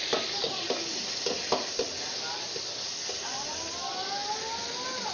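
Food sizzling in a hot wok over a gas flame while a metal ladle stirs it, with several short clacks of the ladle against the wok in the first two seconds.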